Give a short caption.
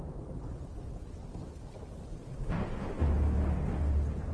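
Thunderstorm.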